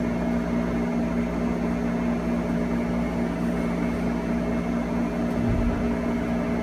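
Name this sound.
hum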